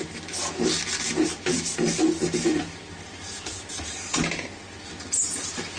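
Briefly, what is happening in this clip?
Cloth rubbing the chrome trim rings of a Fiat 128 instrument-panel bezel in quick repeated strokes, cleaning off rust with contact spray, as the plastic frame is handled. A single sharp knock comes late on.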